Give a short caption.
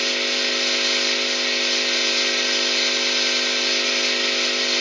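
Generic Ulka-type vibratory pump of an espresso machine buzzing steadily while pulling a shot of espresso.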